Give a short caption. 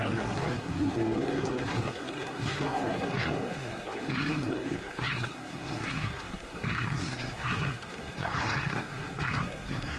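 Male lion growling in low, rough bursts over its buffalo kill.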